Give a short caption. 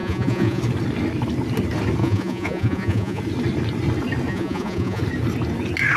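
Chicken curry gravy simmering in an aluminium kadai while a steel ladle stirs it, with light clinks of the ladle against the pan.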